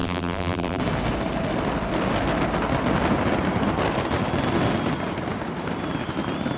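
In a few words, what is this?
fireworks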